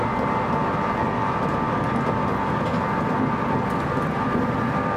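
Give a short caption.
Electric train running at a steady speed, heard from inside the front car.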